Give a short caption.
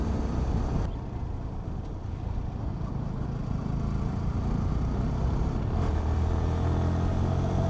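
Motorcycle engine running under way, with road and wind noise.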